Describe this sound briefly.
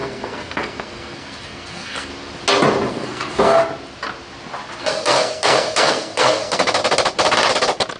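Hammer blows on a Panhard EBR 90's sheet-metal mudguard, panel beating it back into shape on a steel workbench. The blows come in irregular bursts.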